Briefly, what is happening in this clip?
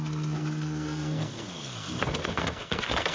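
Jet ski engine running at a steady high note.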